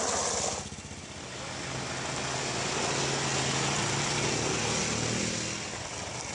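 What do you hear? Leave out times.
Small quad bike engines running on a dirt track.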